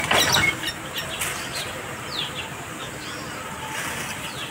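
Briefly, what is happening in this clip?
Garden ambience.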